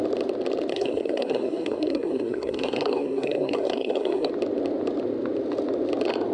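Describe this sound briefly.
Steady road and engine noise inside a moving vehicle's cabin, recorded by a windscreen-mounted dashcam.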